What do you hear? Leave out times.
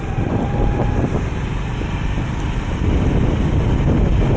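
Steady wind rumble on the microphone mixed with engine and road noise from the vehicle carrying the camera as it drives along a street.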